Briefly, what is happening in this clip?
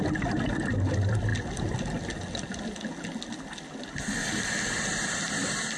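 Scuba diver breathing through a regulator, heard underwater through a camera housing.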